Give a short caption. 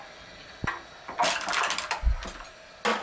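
Motor-driven pitman rod can crusher crushing a can.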